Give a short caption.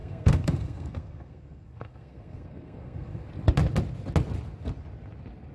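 Aerial firework shells bursting in loud booms.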